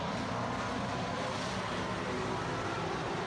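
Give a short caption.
A field of stock cars racing on a short oval track, many engines together making a loud, steady drone, with separate engine notes rising and falling as cars pass by.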